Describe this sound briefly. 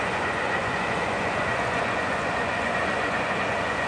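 Tugboat diesel engines running under load as the tugs push against an aircraft carrier's hull: a constant mechanical drone with a steady high whine, over churning propeller wash.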